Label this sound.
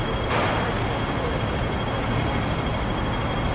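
street traffic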